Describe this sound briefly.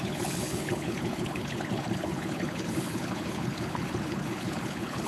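Steady running water: rainwater flowing out of a French drain's corrugated outlet pipe and trickling across gravel. The strong, even flow is a sign that the drain is working properly.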